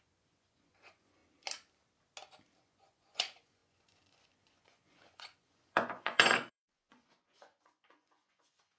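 Scattered metallic clicks and clinks from a compact trim router being handled and adjusted with a small wrench and a locking pin, with a short cluster of louder knocks about six seconds in.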